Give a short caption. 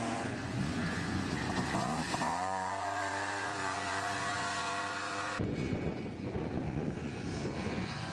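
Small off-road buggy and ATV engines racing: engines buzzing and revving up and down through the gears as the vehicles drive past, with sudden changes in the sound where shots are cut together.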